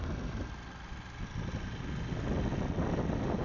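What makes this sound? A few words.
wind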